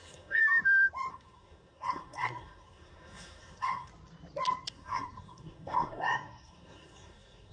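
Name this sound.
dog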